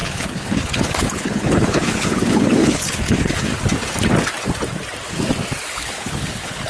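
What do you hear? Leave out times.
Wind buffeting the microphone in uneven gusts, over the wash of choppy sea water.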